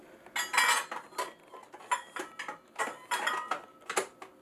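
Light clinks and knocks of metal kitchenware being handled, about eight or ten separate strikes, several with a brief ringing tone.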